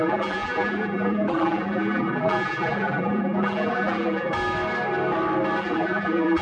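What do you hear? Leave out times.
Several large swinging bronze church bells ringing together in full peal, heard close up inside the bell chamber.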